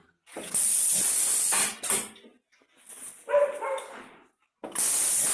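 Two loud bursts of rushing hiss, each a little over a second long, about half a second in and again near the end.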